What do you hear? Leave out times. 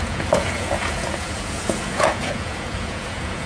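Metal tongs handling a wet half chicken in a plastic basin of marinade: a few soft taps.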